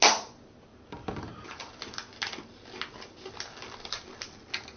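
A sharp plastic crack about a quarter second in as a yogurt cup is snapped off a multipack, then a run of small irregular crinkles and clicks from a plastic snack packet of nuts being handled and torn open.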